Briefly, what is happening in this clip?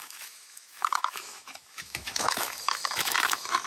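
Dry dead branches and twigs crunching and snapping as someone climbs through a fallen tree, with scuffing footsteps.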